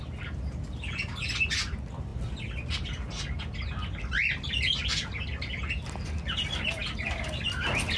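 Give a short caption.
Cockatiels and other small aviary birds chirp in short, repeated bursts. Sharp close-up clicks and rustles come from a cockatiel working a feather in its beak right at the microphone, over a steady low rumble.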